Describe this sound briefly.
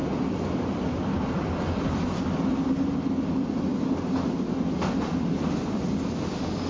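Tram running along its rails, heard from on board: a steady low rumble of motors and wheels with a few faint clicks over the rail joints.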